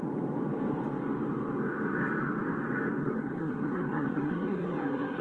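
A steady, loud rushing noise with no clear pitch, muffled as in an old low-quality recording.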